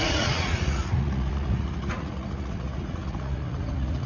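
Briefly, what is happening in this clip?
Bucket truck engine running steadily.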